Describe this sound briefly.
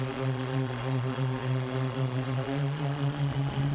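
A multirotor drone's electric motors and propellers whir steadily, heard close up from a camera mounted on the frame.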